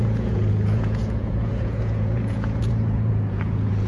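Honda CB500X's parallel-twin engine idling steadily, a low even hum.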